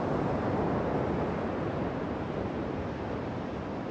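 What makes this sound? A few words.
ocean waves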